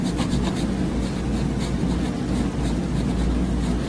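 Felt-tip marker pen writing on lined spiral-notebook paper: faint, short scratching strokes as letters are formed, thicker in the first couple of seconds.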